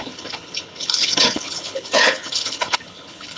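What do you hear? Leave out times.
Metal spoon clinking and scraping against a stainless steel mixing bowl, with wet sounds of raw chicken pieces being dropped in and stirred with spices. The clinks come irregularly throughout.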